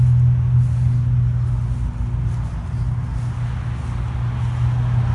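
Steady low hum of an idling car engine, with light outdoor background noise.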